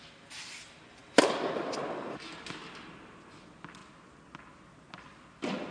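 A tennis serve: the racket strikes the ball once, about one and a half seconds in, with a sharp pop that rings on in the big indoor court hall. A few light taps follow later, the ball being bounced on the court before the next serve.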